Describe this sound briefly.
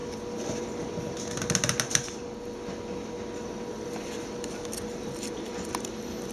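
Clicks, knocks and a short rattle as the PVC-tube HHO cell is handled at its cap and its brass torch fitting is put on. A steady electrical hum runs underneath, from the 50-amp battery charger powering the cell.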